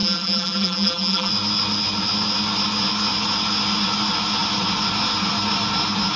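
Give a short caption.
SkyfireCNC SVM1-VMC milling machine running an end mill through an aluminium billet under coolant. A steady high whine sits over a hum and cutting noise.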